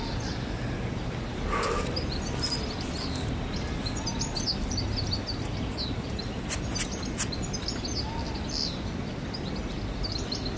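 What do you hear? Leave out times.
Small birds chirping on and off over a steady low background rumble.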